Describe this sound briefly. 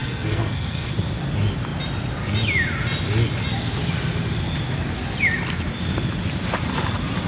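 Outdoor ambience with a steady high insect drone throughout and a low background rumble.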